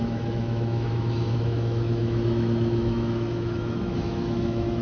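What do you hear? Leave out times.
Hydraulic scrap metal baler's power unit running: electric motor and hydraulic pump giving a steady hum of several level tones.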